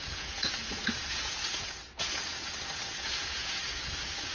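Steady hiss with two light clinks of a metal spoon against a ceramic bowl, about half a second and a second in; the hiss drops out abruptly for a moment about two seconds in.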